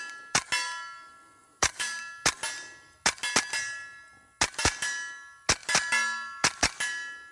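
KelTec P17 .22 LR pistol fired in a steady string, about one shot a second. Each shot is followed a moment later by the clang and ring of a hit steel target.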